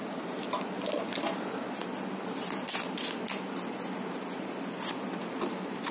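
Cards from a Lenormand deck being handled and drawn: a scatter of soft snaps and flicks, bunched together about two and a half seconds in.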